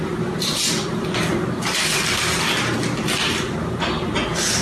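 Hands handling materials on a table: several short bursts of rustling and scraping, over a steady low hum.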